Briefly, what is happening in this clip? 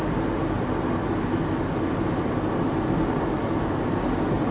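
Steady road noise inside a car cruising on a motorway at about 60 mph: an even, low rumble of tyres and engine that does not change.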